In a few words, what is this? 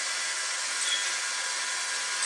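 table saw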